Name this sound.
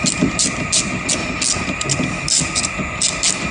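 hand tools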